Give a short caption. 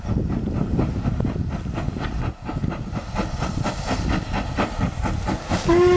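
Stanier 8F 2-8-0 steam locomotive working hard with a train.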